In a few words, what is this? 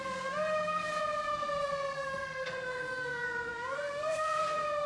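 siren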